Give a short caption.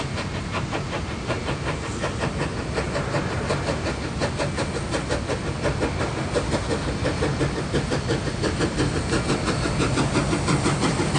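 Two BB18¼ class 4-6-2 steam locomotives double-heading a train, their exhaust chuffing in a rapid, even beat with steam hiss.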